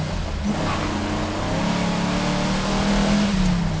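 Chevrolet 409 big-block V8 of a 1962 Bel Air accelerating hard, heard from inside the cabin. The engine note dips briefly about half a second in, then climbs for a couple of seconds before falling away near the end, as at a gear change.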